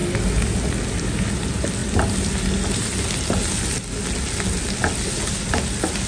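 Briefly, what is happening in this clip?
Chopped onions with curry leaves and whole spices sizzling steadily in oil in a nonstick pan, stirred with a wooden spoon that scrapes across the pan several times; the onions are at the softened, sautéed stage.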